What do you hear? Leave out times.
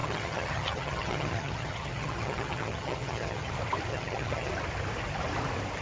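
River water flowing steadily past the bank, a constant rush from a river running high and muddy after overnight rain.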